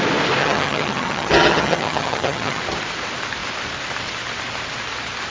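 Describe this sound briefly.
Heavy rain falling steadily.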